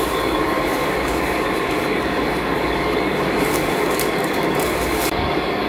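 Clear plastic wrapping crinkling as it is pulled off an artificial plant, over a steady background noise. The crinkling stops about five seconds in.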